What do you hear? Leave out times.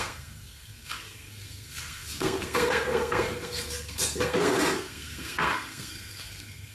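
Knocks and clinks of kitchenware handled on a stainless steel bench: plastic measuring jugs, a small glass and a silicone spatula being set down and picked up. A few single knocks.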